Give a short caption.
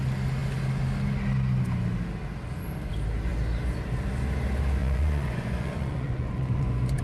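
Car engine and road noise heard from inside the cabin while driving slowly in city traffic: a steady low hum.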